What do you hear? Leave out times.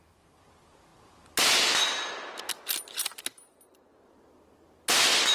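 Steel-core rifle bullets striking a hanging AR500 steel gong.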